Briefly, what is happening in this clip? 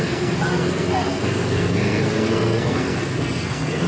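Engine drone and road noise heard from inside a moving vehicle, a steady low hum throughout.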